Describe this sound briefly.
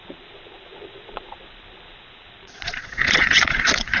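Underwater sound close to a pike striking an umbrella rig. A few muffled swishes and knocks come first.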